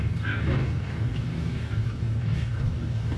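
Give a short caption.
A steady low hum, with faint, scattered small sounds over it.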